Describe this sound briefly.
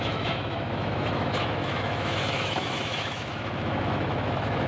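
Engine-driven homemade table circular saw ripping a mahogany log into boards: the engine runs steadily under a loud, continuous sawing noise. The high cutting noise eases off several times between passes, leaving the engine and the spinning blade.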